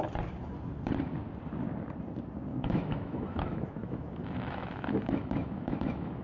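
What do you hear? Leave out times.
Aerial fireworks shells bursting in a display.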